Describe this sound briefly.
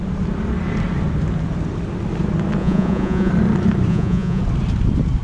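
A motor vehicle passing close by on the street.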